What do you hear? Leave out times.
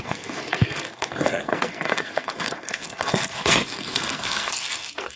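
Plastic shrink wrap being picked at, torn and peeled off a cardboard box of trading cards, crinkling and crackling irregularly.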